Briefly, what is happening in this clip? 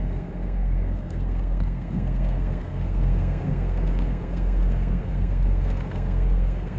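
Semi truck's diesel engine idling with a low, even throb, and rain pattering on the cab.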